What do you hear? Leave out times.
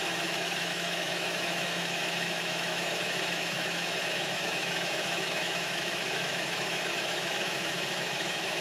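Ball-bearing motor running: the steel flywheel spins in its current-carrying ball bearings with a steady whirring rattle.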